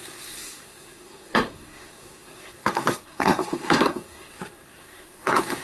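Bicycle suspension fork parts and a measuring cup are handled and set down on a workbench and into a metal tray, making sharp knocks and clatter: one knock about one and a half seconds in, the loudest cluster of knocks from about three to four seconds, and another clatter near the end.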